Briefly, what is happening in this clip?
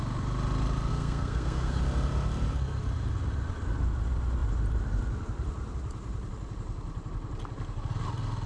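Motorcycle engine running as the bike rides along.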